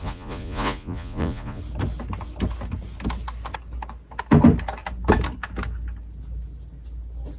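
A steam iron and hands working folded cotton fabric on a padded ironing board: a run of small clicks and knocks, with two louder thumps about four and five seconds in.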